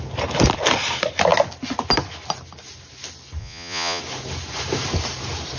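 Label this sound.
laptop keyboard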